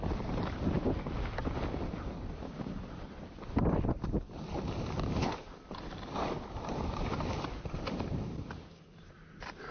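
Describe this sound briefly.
Skis hissing and scraping over snow through a series of turns, with wind buffeting the microphone.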